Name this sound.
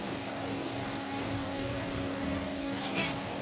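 machine hum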